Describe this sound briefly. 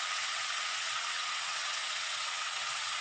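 Freshly added chopped tomatoes sizzling in hot oil in a kadai: a steady frying hiss with crackling.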